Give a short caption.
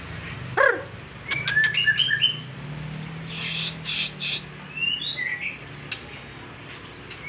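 White-rumped shama (murai batu) singing in its cage.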